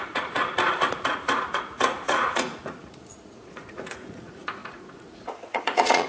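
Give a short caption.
Irwin bar clamp being squeezed tight in several bursts of rapid ratcheting clicks, with the clamp and the steel frame knocking and rubbing against the wooden boards.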